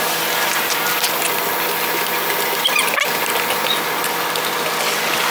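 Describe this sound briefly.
Scattered light clicks and knocks of a Ninebot mini battery pack's plastic casing being handled and pressed into place in a Segway miniPRO's frame.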